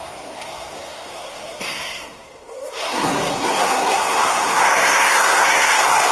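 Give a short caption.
Miller Spectrum plasma cutter.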